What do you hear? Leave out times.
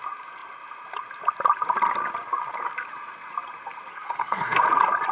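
Scuba diver breathing through a regulator underwater: short hissing inhalations and long bubbling exhalations, repeated several times.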